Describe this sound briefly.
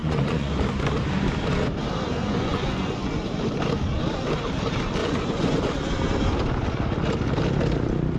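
Dirt bikes running through an off-road race: steady motor and riding noise.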